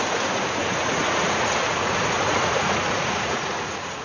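Small waves washing over a rocky lakeshore, a steady wash of water that fades out near the end.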